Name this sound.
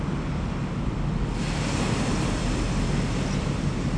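waves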